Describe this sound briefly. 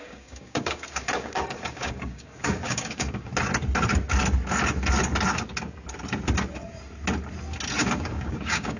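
Quarter-inch socket wrench backing out the screws that hold a refrigerator's plastic fresh food compartment.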